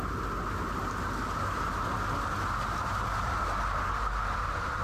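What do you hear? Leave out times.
Water rushing and splashing around a rider sliding feet-first down the enclosed tube of a ProSlide ProBOWL 30 body slide, with a loud low rumble from water and motion on the rider-held camera.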